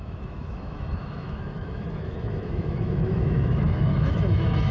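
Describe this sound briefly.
Twin turbofan engines of an American Eagle Embraer E-Jet (GE CF34-8E) running on the runway.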